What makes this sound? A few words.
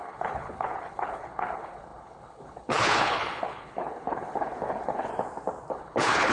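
firecrackers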